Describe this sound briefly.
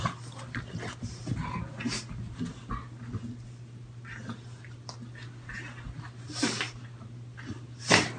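A dog and a puppy play-wrestling: faint breathing, snuffling and mouthing noises with scattered short scuffles.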